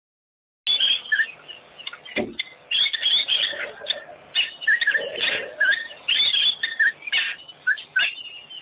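African wild dogs twittering: a rapid, irregular string of short, high-pitched chirps and squeaks, starting about half a second in.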